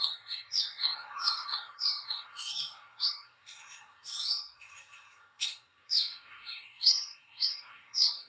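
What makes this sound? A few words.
sunbird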